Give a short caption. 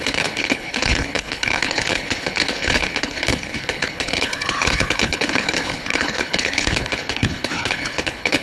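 Fireworks display finale: a dense, rapid run of bangs and crackling from many shells bursting at once.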